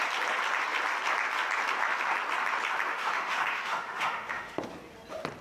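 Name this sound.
applause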